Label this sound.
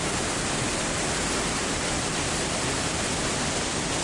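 rain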